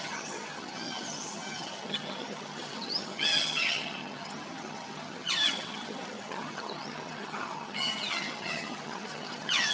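Short, high-pitched animal calls, each falling steeply in pitch, repeated every two seconds or so over a steady outdoor hiss.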